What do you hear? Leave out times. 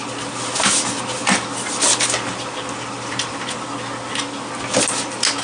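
Sharp clicks and knocks as a cheek riser is fitted onto an AR-15 stock's Picatinny rail and the rifle is handled.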